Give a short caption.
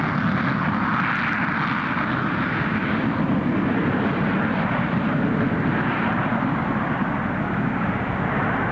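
Jet engines of Canadian CF-18 Hornet fighters.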